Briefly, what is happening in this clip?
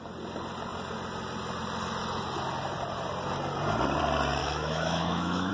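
Chevrolet pickup truck's engine running close by and growing louder.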